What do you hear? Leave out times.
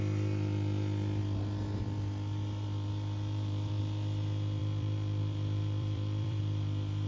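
Tohatsu 3.5 HP four-stroke single-cylinder outboard motor running under way.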